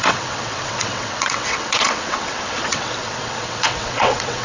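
Scattered light clicks and taps at irregular intervals as hands handle a liquid CPU cooler's pump head, hoses and cables inside a desktop PC case, checking that the mounting is secure.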